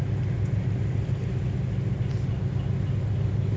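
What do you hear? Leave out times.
A passenger ferry's engines running with a steady low hum, heard from aboard the moving boat, under a constant rush of wind and water.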